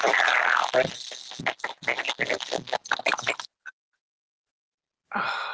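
Live-stream audio breaking up over a failing Wi-Fi connection: a noisy garbled burst, then rapid crackling stutters, then the sound cuts out completely for over a second.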